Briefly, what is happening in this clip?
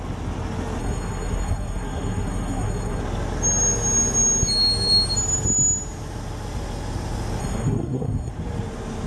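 Caterpillar 980K wheel loader's C13 diesel engine running.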